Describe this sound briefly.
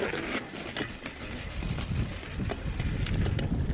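Wind buffeting the microphone.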